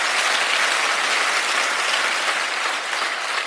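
Audience applauding, a steady wash of clapping that thins and dies away near the end.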